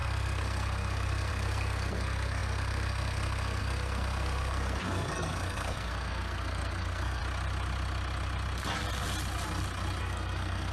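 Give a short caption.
JCB 3DX backhoe loader's 4.8-litre four-cylinder ecoMAX diesel engine running steadily near idle while the front loader arm is raised, with three brief knocks spread through.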